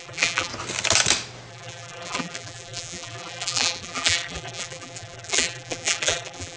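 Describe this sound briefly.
Plastic snap clips of the MSI GP73 Leopard 8RF's display bezel clicking loose as the bezel is pried off the screen lid.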